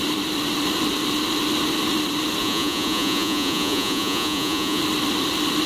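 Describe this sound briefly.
Cafemasy hot-air coffee roaster running steadily, its fan blowing hot air through the glass chamber to keep the roasting beans swirling.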